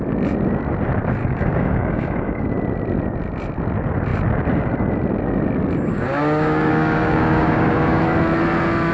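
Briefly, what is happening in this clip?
Air rushing past the onboard camera of a Dynam Hawk Sky electric RC plane, with a few light clicks.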